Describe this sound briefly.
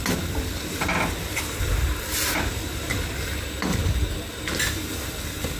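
Irregular clicks and knocks of a kitchen utensil against cookware, as onions sautéing in a pan are stirred.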